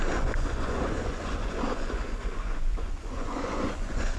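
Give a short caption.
Snowboard sliding and carving on packed snow: a scraping hiss that swells and fades with each turn, over a low wind rumble on the camera's microphone.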